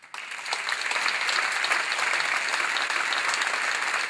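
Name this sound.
applause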